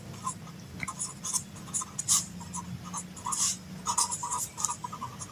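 Felt-tip marker pen writing on paper: faint, short strokes in quick, irregular succession as a line of words is written.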